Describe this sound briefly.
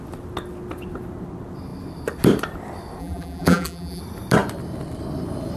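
A trigger-start propane torch being readied and lit.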